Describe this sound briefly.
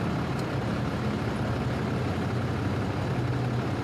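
A heavy vehicle's engine idling steadily, a low even hum.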